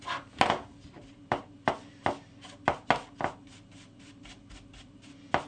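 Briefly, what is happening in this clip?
A soft brush scrubbing dust off the bare circuit board of a GTX 780 graphics card: short scratchy strokes of the bristles over the components, in irregular runs of quick clicks. A steady low hum runs underneath.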